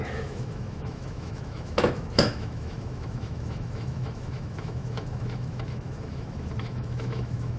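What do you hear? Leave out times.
A run of sharp clicks and a couple of knocks as a tool works the drain plug loose on a Kubota KX91-3 excavator's hydraulic tank.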